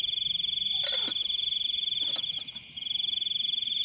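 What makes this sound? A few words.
insects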